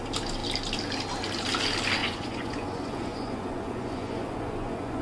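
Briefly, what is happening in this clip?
Thick kharvas batter of raw buffalo colostrum and jaggery being poured from one steel pot into a steel pressure-cooker container.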